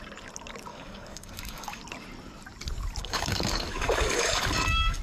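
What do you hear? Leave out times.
Water splashing and sloshing against the side of an inflatable paddle board as a hooked bass is brought alongside and landed.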